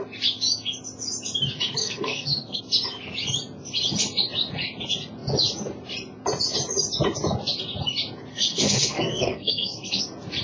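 Small caged songbirds chirping and twittering, a rapid run of high notes with no real break, with a few soft knocks from movement in the cage.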